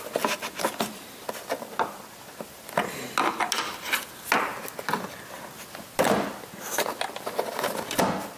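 Flat blade screwdriver prying up the centre pin of a plastic push-in retainer clip, then the clip being worked loose: an irregular scatter of clicks and taps of metal tool on plastic, with the loudest snaps about six and eight seconds in.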